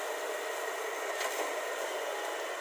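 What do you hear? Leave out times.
Diesel engine of a JCB tracked excavator running steadily as the machine works, with a couple of light knocks.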